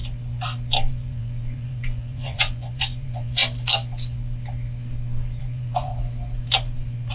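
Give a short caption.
Small scissors snipping and clicking in irregular short ticks while trimming fiberglass wrapping tape and thread on a rod blank, over a steady low hum.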